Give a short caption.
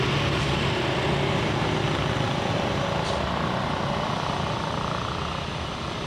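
Diesel truck engines droning as the trucks pull up a steep bend, mixed with passing road traffic.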